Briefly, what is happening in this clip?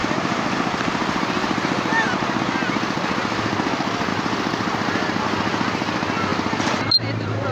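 A motor running steadily with a fast, even pulse, mixed with a noisy background and faint voices of people around.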